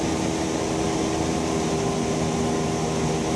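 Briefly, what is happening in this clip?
Thruster T600N microlight's engine and propeller running at a steady power setting in flight, with air rushing past the outside of the pod. The engine note holds level throughout, with no change in power.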